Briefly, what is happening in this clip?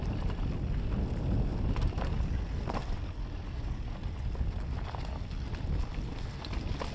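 Mountain bike rolling along a dirt singletrack: a steady low wind rumble on the handlebar microphone with tyre noise over dirt and leaves, and occasional clicks and knocks from the bike.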